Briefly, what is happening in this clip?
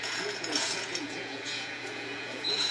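Scattered light clicks and clinks over faint background voices.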